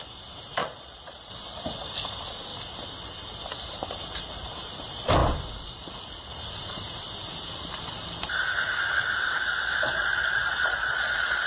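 Steady shrill chirring of night insects, with a second steady tone joining about two-thirds of the way through. A small click comes just under a second in, and about five seconds in a minivan's side door is shut with one loud thump.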